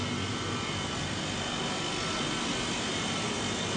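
Steady vehicle noise: a continuous, even rumble and hiss that neither rises nor falls.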